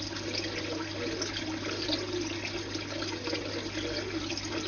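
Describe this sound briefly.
Steady splashing and trickling of water pouring into a koi fry tank, over a low steady hum.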